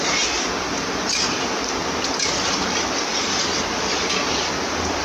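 Metal spatula stirring thin dal in a kadai, giving a few scattered light clinks and taps against the pan over a steady low hiss.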